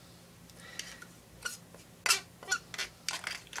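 Metal palette knife clicking and scraping against a small plastic paint cup while it picks up blue paint. The clicks are scattered and short, and come closer together near the end.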